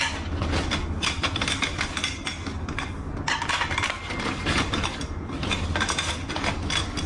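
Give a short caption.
Metal tent frame poles clattering and clinking against each other as they are pulled out of their bag and set down on the floor: a busy run of short knocks and clinks, with the bag's fabric handled in between.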